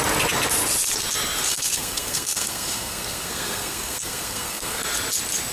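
Light, scattered clicks and ticks of small metal pistons and clear plastic radial-engine parts being handled and fitted together.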